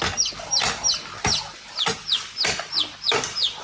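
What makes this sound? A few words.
hoe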